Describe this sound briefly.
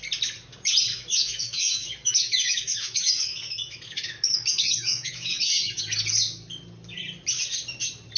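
A flock of caged lovebirds chattering and squawking, a dense, high-pitched shrill calling that comes in bursts with brief gaps.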